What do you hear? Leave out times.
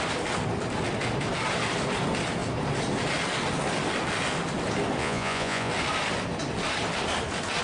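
A vintage 1906 wooden streetcar running along its track, heard from inside the car: a steady running noise of wheels on rail with constant rattling and knocking from the wooden body and fittings.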